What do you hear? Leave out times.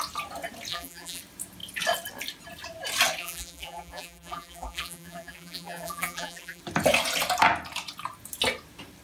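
Water from a kitchen tap running and splashing in a sink while a glass bowl and a wooden utensil are washed by hand.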